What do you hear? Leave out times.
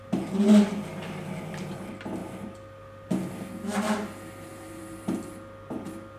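Stepper motors of a 3D printed six-axis robot arm whirring in a series of short moves, the pitch wavering as they speed up and slow down, over a steady hum from the motors.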